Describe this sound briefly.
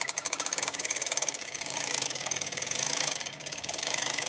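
Hand-cranked ratchet winch on an ATV timber trailer being wound.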